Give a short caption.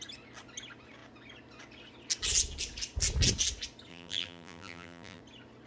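Budgerigars chattering and warbling in quick, busy chirps, with a few squawks.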